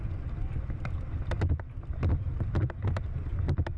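Bicycle rolling over a cracked paved path, picked up by a handlebar-mounted camera: a steady low rumble of road and wind with frequent sharp knocks and rattles as the bike jolts over the cracks, coming thicker in the second half.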